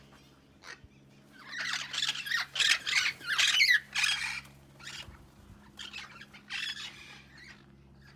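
A flock of Amazon parrots squawking: a burst of loud, harsh calls about one and a half seconds in that lasts a few seconds, then scattered quieter calls.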